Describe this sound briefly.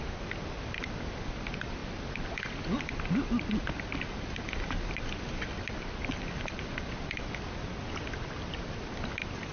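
Small splashes and scattered sharp ticks from a hooked rainbow trout thrashing in shallow creek water as it is landed by hand.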